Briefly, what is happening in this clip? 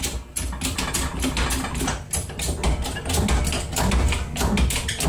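Keyway broach being pushed through the bore of a small steel gear in a bench press.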